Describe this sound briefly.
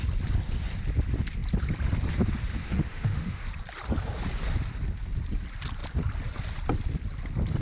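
Strong wind buffeting the microphone while a canoe is paddled through choppy water, with water splashing around the hull.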